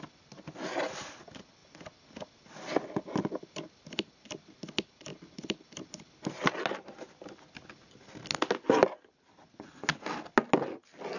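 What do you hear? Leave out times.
Handling noise of Lego Power Functions plastic parts: an LED light pair, its cable and the battery box being picked up, moved and set on a tabletop, with scattered clicks, taps and short scrapes.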